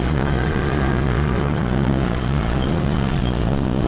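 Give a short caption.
Motorcycle engine running at a steady cruise, a continuous low drone mixed with wind and road noise.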